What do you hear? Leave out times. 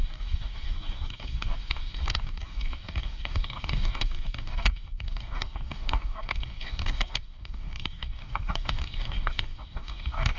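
Enduro mountain bike ridden fast down a rough dirt and rock trail: tyres crunching over the ground while the chain and frame rattle with many sharp clicks, over a steady low rumble of wind buffeting the microphone.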